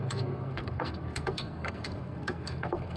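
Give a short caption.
Stiff detailing brush scrubbing dried mud and grime off a steering rack and its metal lines.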